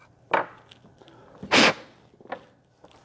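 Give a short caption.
Metal dental pick scraping and clicking in the grooves of a brass fuel filler cap insert, clearing out the charred remains of the old rubber gasket so a new one can seat flat. The pick makes short scratchy strokes in quick runs.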